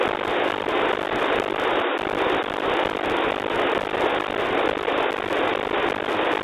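NOAA 15 weather satellite's APT image signal, demodulated as FM by an RTL-SDR receiver: a loud hissing static rush with a faint regular pulsing, the signal weak and noisy. The sound drops out for an instant about one and a half seconds in.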